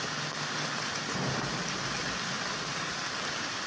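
Steady rain falling, with scattered sharp ticks of drops striking nearby surfaces.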